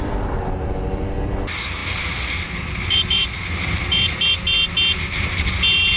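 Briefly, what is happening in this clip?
A moped engine running, its pitch falling slightly.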